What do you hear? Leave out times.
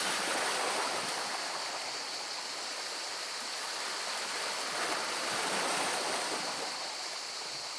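Sea waves washing in over rocks.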